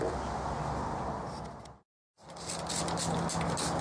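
A low steady hiss fades out, and after a brief break a hand trigger sprayer squirts in quick repeated pumps over a low steady hum. The sprayer is rinsing an aluminum part with distilled water after degreasing.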